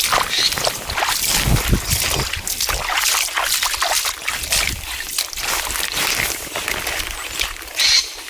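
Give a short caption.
Irregular clicks and rustling from handling fishing tackle and moving about.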